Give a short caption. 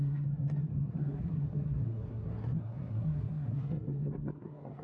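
Sportfishing boat's engine running with a steady low hum, over wind on the microphone and water rushing along the hull.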